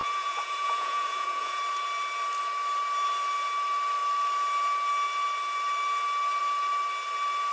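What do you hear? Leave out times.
A steady high-pitched whine over a hiss, from a small motor running without a break.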